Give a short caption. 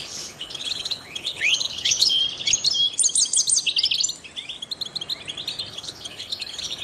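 European goldfinch singing: a continuous run of quick, twittering chirps and short trills with rapid up-and-down pitch slides.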